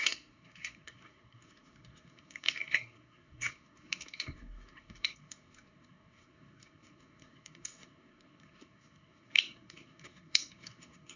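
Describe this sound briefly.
Sharp plastic clicks and taps, scattered irregularly, as plastic slime containers and lids are handled over a glass dish.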